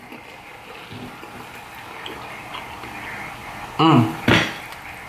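Close-up eating sounds: faint chewing and mouth noises, then, about four seconds in, a short loud gurgling slurp through a drinking straw followed by a sharp smack.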